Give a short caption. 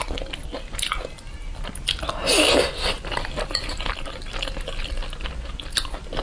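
Close-miked eating of mapo tofu over rice: continuous chewing and mouth clicks, with a spoon and chopsticks clinking against a ceramic bowl.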